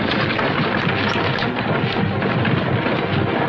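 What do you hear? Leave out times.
Hoofbeats of a group of horses galloping, a dense, continuous rumble of many hooves.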